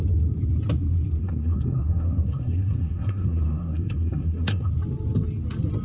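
Car driving, heard from inside the cabin: a steady low rumble of engine and tyres, with a couple of sharp clicks.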